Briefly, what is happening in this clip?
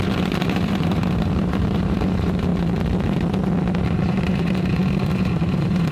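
Ariane 5 ECA rocket at liftoff and climb: its two solid rocket boosters and Vulcain 2 main engine firing, heard as a steady low rumble.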